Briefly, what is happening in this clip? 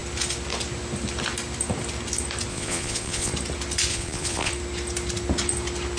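A chihuahua's claws clicking irregularly on a tile floor as she walks about.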